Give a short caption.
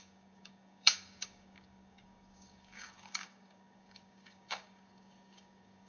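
Click-type torque wrench on the stuffing box housing bolts clicking as each bolt reaches its set torque.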